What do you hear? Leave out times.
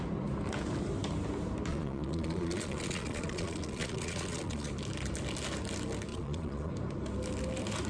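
Plastic food packaging crinkling and crackling as a frozen corn dog's wrapper is pulled and torn open.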